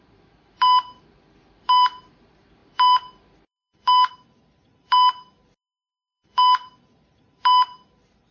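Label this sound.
patient monitor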